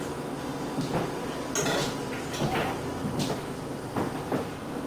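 Metal fork clinking and scraping against a plate during eating, with several short sharp clinks at irregular intervals.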